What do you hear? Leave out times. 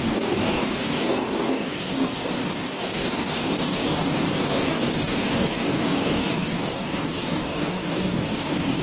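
Pressure washer's high-pressure water jet spraying the underside of a car's suspension and wheel well: a steady hiss of water striking metal and tyre.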